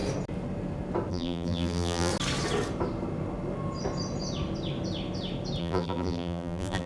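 A bird calling two quick runs of short, falling chirps, the second run longer, about eight notes. Between them comes a brief scraping, a metal ice cream scoop dragged through frozen ice cream.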